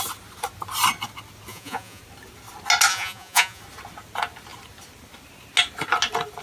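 Scattered light metallic clicks and taps from handling ceiling fan hardware: the down rod and its cross pin being fitted into the fan motor's coupling.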